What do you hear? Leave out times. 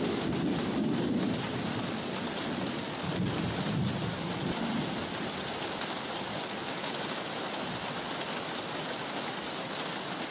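Thunder rumbling over steady rain.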